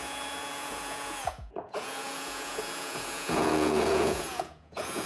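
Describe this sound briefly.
Cordless drill-driver backing screws out of a TV's metal stand bracket.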